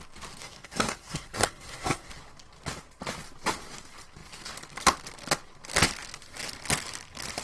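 Clear plastic packaging bag crinkling and crackling as it is cut with a knife and pulled apart by hand, with a few sharper snaps about five to six seconds in.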